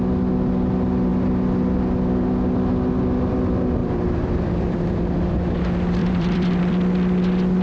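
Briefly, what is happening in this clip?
Sea-Doo GTR 230 personal watercraft's supercharged three-cylinder engine running steadily at a cruising speed of about 45 mph.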